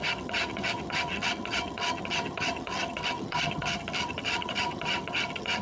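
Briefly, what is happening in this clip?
Hand scraper with a carbide blade scraping turcite slideway strips on a milling machine saddle.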